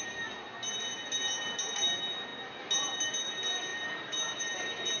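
Squeaking shopping-cart wheel: a high-pitched squeal with overtones that starts and stops several times as the cart rolls, over the background hubbub of a busy supermarket.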